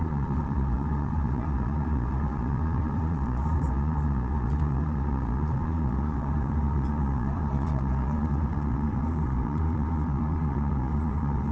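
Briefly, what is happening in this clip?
Steady cabin roar of a Boeing 737-8 MAX on approach, heard from a window seat beside its CFM LEAP-1B engine: a deep, even rumble with a couple of held tones running through it.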